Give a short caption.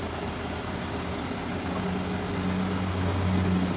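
Diesel engine of a Demag AC 615 all-terrain crane running steadily while the boom is luffed down.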